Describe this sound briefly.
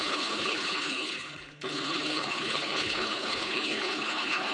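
Electric mixer grinder running, grinding roasted split chickpeas to a fine powder in its steel jar. It is run in short bursts.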